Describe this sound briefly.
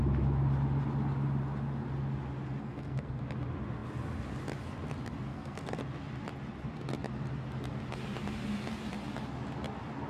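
Heavy rain with city traffic.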